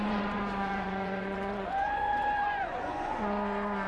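A horn sounds two long, steady, low blasts, with a higher held tone between them, over the hubbub of a street crowd.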